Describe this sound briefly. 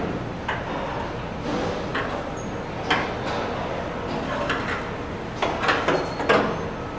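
Car-body production line in a large hall: irregular metallic knocks and clanks with a reverberant tail over a steady background.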